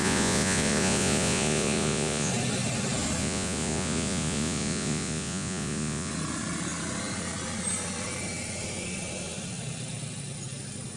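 Steady rumble of a passing engine, fading slowly away.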